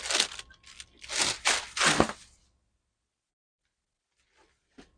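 Plastic packaging crinkling and rustling in several quick bursts as folded fabric is pulled out of it, stopping after about two and a half seconds. A faint tap near the end.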